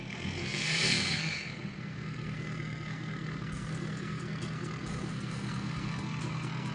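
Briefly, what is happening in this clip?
A car engine idling steadily, with two loud bursts of rushing, hissing noise.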